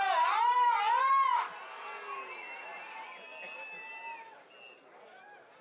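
A man's loud, long, wavering shout that rises and falls in pitch and cuts off about one and a half seconds in, followed by quieter drawn-out calls and crowd noise that fade away.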